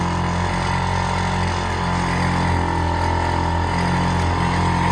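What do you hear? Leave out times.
1948 Evinrude Sportsman 1.5 hp two-stroke outboard running steadily at cruising speed with a steady whine over its drone, pushing a small aluminium boat through calm water.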